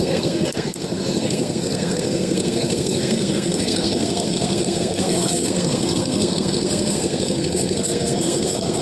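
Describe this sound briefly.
Crowd of spectators chattering over a steady low hum.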